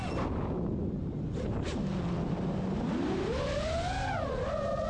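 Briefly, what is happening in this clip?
FPV freestyle quadcopter's brushless motors whining, the pitch sliding up and down with the throttle.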